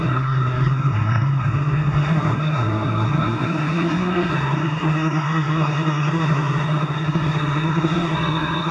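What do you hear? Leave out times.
Quadcopter's electric motors and propellers buzzing steadily, heard from the GoPro mounted on the drone. Several whining tones drift up and down a little as it flies.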